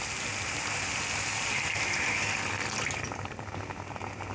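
Milk being poured into a hot metal kadai of prawn masala: a steady pour that eases off about three seconds in. Near the end comes a short metallic clink of the spatula on the pan.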